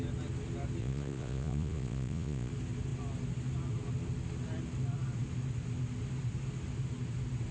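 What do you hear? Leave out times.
Turboprop engine and propeller heard from inside the airliner's cabin, running steadily at low power while the plane taxis after landing: a loud, even drone with a low hum and several steady tones.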